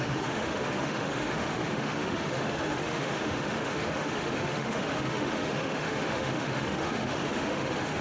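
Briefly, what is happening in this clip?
Small waterfalls pouring over rock into a shallow pool, a steady, even rush of falling and splashing water.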